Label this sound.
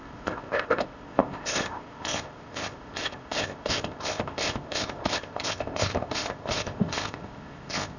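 ratchet wrench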